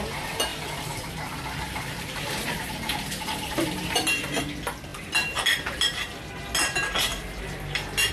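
Metal spoons clinking and scraping against ceramic plates and stainless steel bowls while people eat: a string of irregular, light clinks.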